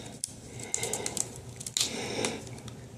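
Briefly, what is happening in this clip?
Plastic water bottle crackling and clicking as it is handled.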